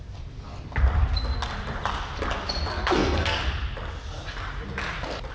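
Table tennis rally: a plastic ball clicking back and forth off rubber rackets and the table, a dozen or so quick strikes beginning just under a second in and stopping about five seconds in, with low thuds of the players' feet on the wooden floor.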